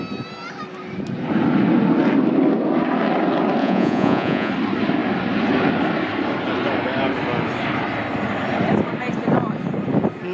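The twin General Electric F414 jet engines of an F/A-18 Super Hornet making a slow, low-speed pass. The noise swells about a second in, then stays loud and steady for the rest of the pass.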